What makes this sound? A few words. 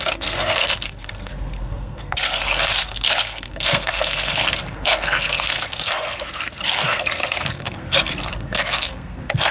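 cockle shells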